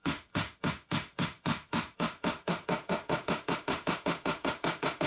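A mallet tapping lightly and steadily on the spine of a one-piece, full-tang kitchen knife, about four strikes a second, driving the blade slowly through a raw spaghetti squash.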